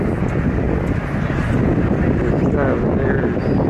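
Wind buffeting the microphone outdoors: a steady low rumble, with faint voices of people nearby.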